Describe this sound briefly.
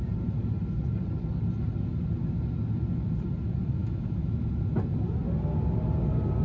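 Boeing 777 cabin noise on approach: a loud, steady rumble of engines and airflow.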